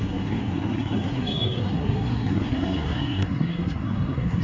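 Steady low rumble of roadside traffic noise, with faint voices in the background.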